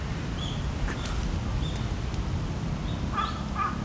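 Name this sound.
crow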